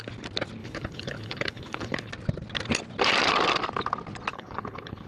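Irregular metallic clicks and knocks from wheel-changing tools and a trolley jack, with a short burst of noise about three seconds in.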